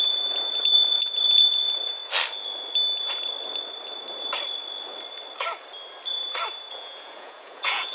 Goats at Santorini, Grecja - (54) XY Goats bells and coughing
XY stereo recording of a herd of goats with bells, with one.... coughing or having hiccups.
ZoomH2n